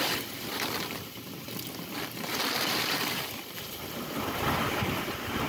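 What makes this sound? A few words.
wind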